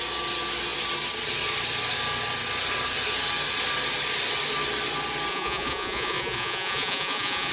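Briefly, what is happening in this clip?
Electric floor sander running steadily on a hardwood floor, an even whir with a steady whine.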